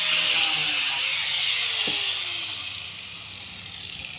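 Electric angle grinder running at full speed, then switched off about halfway through and winding down to a quieter whir.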